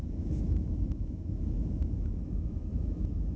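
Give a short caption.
Cabin noise of a Boeing 737-500 climbing after takeoff, heard inside the cabin over the wing: a loud, steady low rumble from its CFM56-3 turbofan engines and the rushing air.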